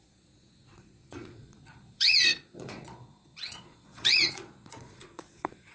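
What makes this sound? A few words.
canary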